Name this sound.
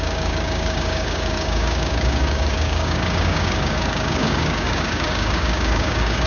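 tractor engine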